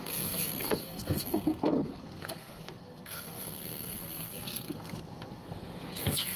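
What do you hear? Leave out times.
A small boat at sea: water sloshing against the hull.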